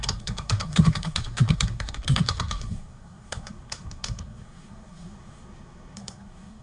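Typing on a computer keyboard: a quick run of keystrokes for about three seconds, then a few scattered key presses and clicks.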